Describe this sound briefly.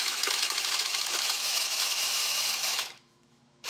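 Two-deck automatic card shuffler running.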